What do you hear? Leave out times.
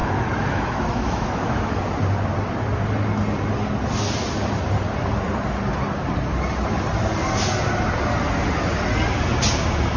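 Street traffic on a wide multi-lane road: cars and a pickup truck pass over a steady low rumble.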